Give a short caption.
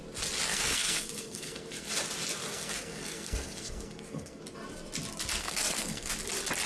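Foil wrappers of Bowman Chrome baseball card packs crinkling and rustling as they are handled and opened, in several bursts, with light clicks of the cards being handled.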